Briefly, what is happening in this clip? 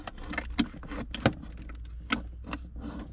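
Retro hand-held lever can opener stabbing and prying its way around the lid of a tuna can.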